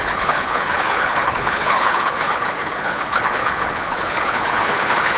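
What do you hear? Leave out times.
Heavy rain in a thunderstorm, a dense steady hiss.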